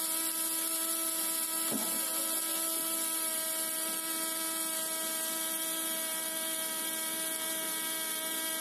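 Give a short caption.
Grocery Art electric coffee grinder's motor running steadily with a high whine while its button is held down.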